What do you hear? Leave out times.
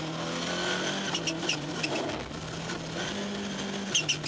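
Rallycross cars racing: engines revving up and down through the gears, with tyres skidding.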